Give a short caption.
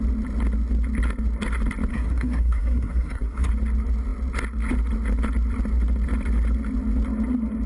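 On-board sound of riding along a rough dirt forest track: a loud, steady low rumble with frequent rattles and knocks.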